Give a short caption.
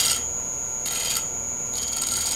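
Wood lathe running with a steady high-pitched whine and a low hum.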